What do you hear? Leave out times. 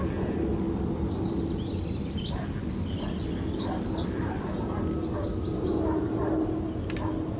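Songbirds singing in three bouts of quick, high chirping notes, over a steady low background rumble with a faint constant hum.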